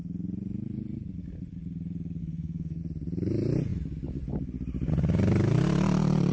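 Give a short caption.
Quad bike (ATV) engine revving as it is ridden across a grassy field, its pitch rising and falling with the throttle.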